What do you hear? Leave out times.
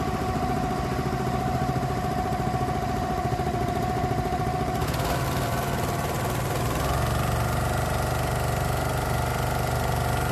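Motorboat engine running steadily with a knocking rumble. Its pitch shifts abruptly a few times.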